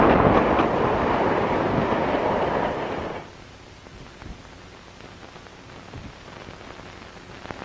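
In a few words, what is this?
train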